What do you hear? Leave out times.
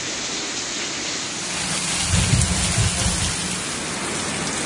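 Heavy downpour: a steady, dense hiss of rain pouring onto a flooded street and roofs, changing abruptly a couple of times as clips cut.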